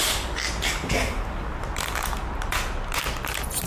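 Clear plastic film seal being peeled off a ready-made hummus bowl, crackling and crinkling in irregular sharp snaps.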